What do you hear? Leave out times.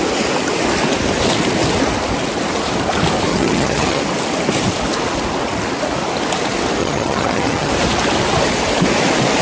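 Whitewater of a river rapid rushing steadily, with wind rumbling on the microphone.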